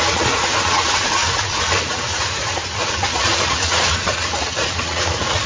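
Horse-drawn carriage rolling along an unpaved road: a steady low rumble from the wheels, with a few scattered knocks and clatters.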